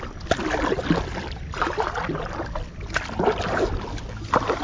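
Kayak paddle strokes in water from an inflatable packraft: four splashing, dripping surges, one about every second and a half.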